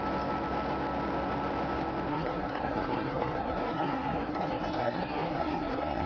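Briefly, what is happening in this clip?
Steady engine and road noise inside a moving city transit bus, with a low hum and a faint high whine held level throughout.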